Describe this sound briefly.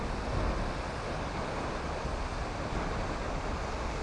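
A waterfall rushing steadily, a constant noise of falling water.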